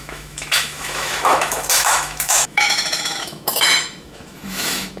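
Kitchen clatter: plates, pans and metal utensils knocking and clinking in a run of short separate strikes, a couple of them ringing briefly, followed by a softer scrape.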